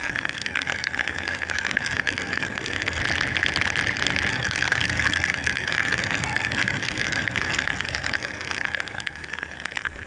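Heavy rain striking a motorcycle-mounted camera while riding: a dense run of sharp raindrop ticks over a steady hiss. It grows louder toward the middle and eases near the end.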